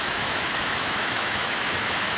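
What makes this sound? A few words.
stream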